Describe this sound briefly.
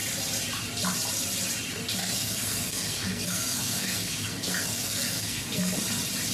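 Bathroom sink tap running, the stream broken up again and again as water is splashed with the hands, with a few light knocks.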